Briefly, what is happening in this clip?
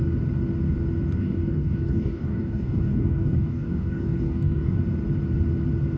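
Jet airliner's engines heard from inside the cabin while the plane taxis: a steady low rumble with a constant hum, unchanging throughout.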